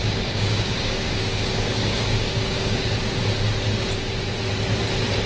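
Combine harvester running in a cornfield: a steady machine noise with a constant low hum and a held tone.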